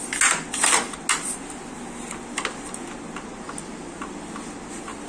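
Plastic clicks and knocks from a Mastela bassinet's frame and height-adjustment latches as it is handled: a sharp click about half a second in, a brief rattle just after it and another click soon after, with faint ticks in between.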